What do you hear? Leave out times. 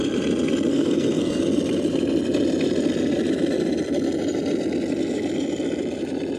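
Motor and gear drivetrain of a Traxxas TRX-4 RC crawler running steadily at crawling speed, a continuous hum.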